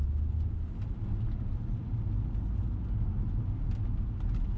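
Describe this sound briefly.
Steady low engine and road rumble inside the cabin of a moving 2002 Volvo V70.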